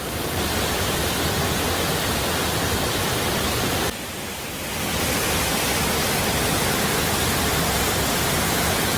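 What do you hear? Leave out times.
Waterfalls pouring over rock into foaming pools: a loud, steady rush of falling water with no tone in it. It dips briefly a few times as it cuts from one fall to another.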